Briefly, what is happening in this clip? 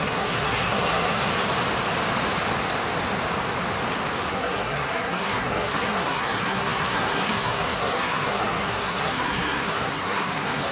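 Waves breaking and washing up a sandy beach: a steady rushing surf noise that swells and eases now and then.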